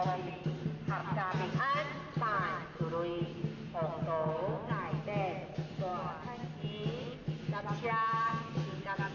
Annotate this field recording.
Next to the temple, Firecrackers, Traditional temple festivals, Zoom H6 MS